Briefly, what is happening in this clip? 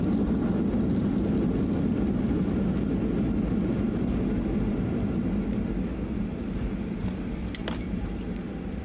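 Cabin noise of a Boeing 737 airliner on its landing rollout just after touchdown.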